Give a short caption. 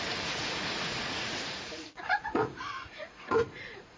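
Wooden pestle pounding into a mortar.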